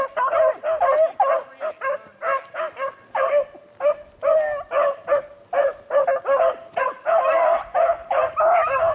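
A pack of beagles baying on a rabbit's trail, several hounds giving tongue together in short overlapping bays, about two a second, without a break.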